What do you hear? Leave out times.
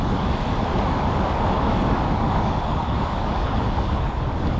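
Steady road noise of a car driving.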